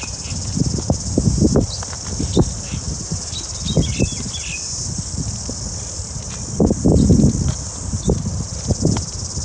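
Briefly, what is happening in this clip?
Cicadas buzzing in a steady, high-pitched chorus, over a horse cropping grass: irregular tearing snaps and chewing crunches.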